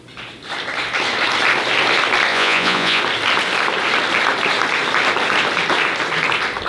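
Audience applauding. The clapping starts about half a second in and breaks off near the end.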